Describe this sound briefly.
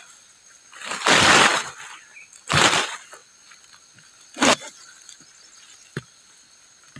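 Leafy plant stems being snapped off by hand and the gathered leaves rustling.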